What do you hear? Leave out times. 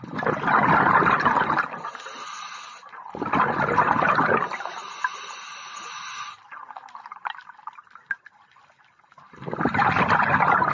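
Scuba diver's regulator exhaust underwater.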